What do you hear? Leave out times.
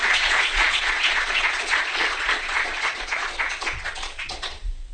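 Audience applauding.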